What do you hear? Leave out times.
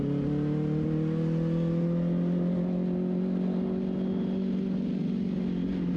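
Benelli 600i's inline-four engine running on the road, its revs rising and falling as the bike speeds up, shifts and slows.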